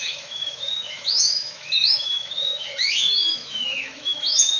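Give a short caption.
Female oriental magpie-robin (kacer koci) singing and calling without a break: a fast run of short high chirps and quick whistled sweeps.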